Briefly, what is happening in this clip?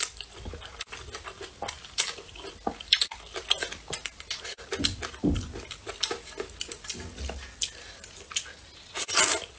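Rice noodles slurped and chewed close to the microphone, in many short wet bursts with a few longer slurps, and occasional clinks of chopsticks against the metal bowl.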